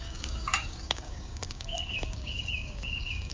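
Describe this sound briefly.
Small metal cooking utensils in a miniature kitchen: a spoon stirring and clinking against a tiny metal pot and bowls, with a few sharp knocks, over a steady low hum. Short runs of high chirps come now and then.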